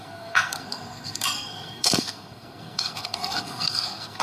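Metal wire whisk clinking and scraping against the side of a mixing bowl while whisking a beaten egg mixture: a string of irregular clinks, the loudest near the end.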